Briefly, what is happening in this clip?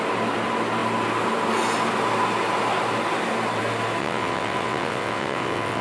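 R143 subway train pulling into the station, its cars rolling past and slowing with a steady rumble of wheels and running gear.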